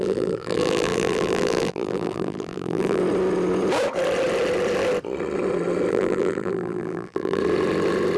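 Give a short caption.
Two wolves growling at each other in a dispute, voicing their quarrel rather than fighting. Long, low growls waver in pitch.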